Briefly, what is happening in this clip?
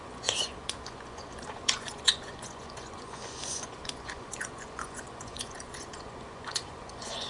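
Close-miked eating sounds: scattered wet clicks and smacks of chewing a mouthful from a tteokbokki pot.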